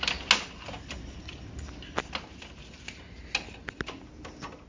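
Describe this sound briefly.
Scattered plastic clicks and knocks from gloved hands and a screwdriver working parts loose inside an HP LaserJet M712/M725 printer's fuser bay.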